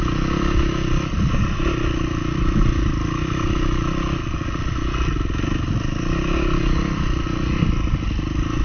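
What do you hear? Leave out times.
Vehicle engine running steadily with a continuous rattling clatter.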